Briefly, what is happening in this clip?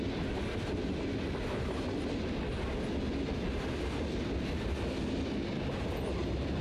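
Norfolk Southern manifest freight train's cars, covered hoppers and boxcars, rolling past on steel wheels and rails: a loud, steady rumble and rattle.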